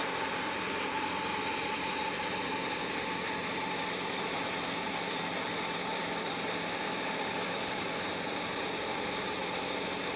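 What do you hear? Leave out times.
Wheat thresher running steadily, a constant mechanical drone with a steady hum under a broad rushing hiss as it processes the straw.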